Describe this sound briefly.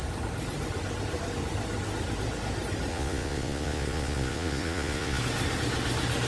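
Diesel train engine running with a steady low drone, growing louder as the train moves off from the station.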